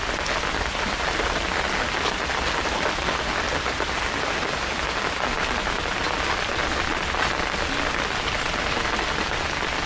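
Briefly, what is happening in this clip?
Steady rain falling on wet paving.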